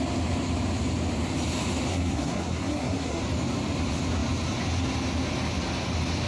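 Steady background noise of a large warehouse store: an even low hum with a hiss over it, unchanging throughout.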